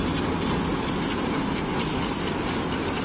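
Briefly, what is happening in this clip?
Jaswant self-propelled combine harvester running while harvesting wheat: its engine and threshing machinery make a loud, steady mechanical noise with a constant high-pitched whine over it.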